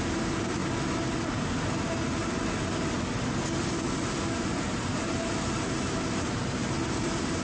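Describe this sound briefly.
Automatic door spray-painting machine running: a steady machine hum from its fans and motors.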